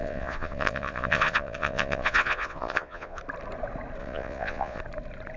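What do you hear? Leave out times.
Underwater sound picked up by a camera submerged over a coral reef: a muffled water wash with a steady hum and many scattered sharp clicks and crackles.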